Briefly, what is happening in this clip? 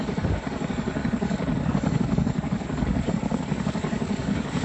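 Boeing CH-47 Chinook twin-rotor helicopter flying overhead, its tandem rotors beating with a steady, fast low chop.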